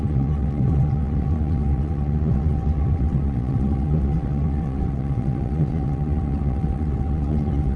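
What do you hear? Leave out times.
Passenger train running, heard from inside the carriage: a steady low rumble of wheels on the track.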